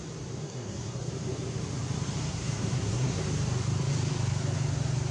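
A motor vehicle's engine running as a steady low hum, growing louder over a few seconds and easing off slightly near the end.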